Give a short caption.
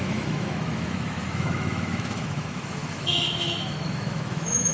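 Street traffic noise with a steady low rumble and several vehicle horns honking.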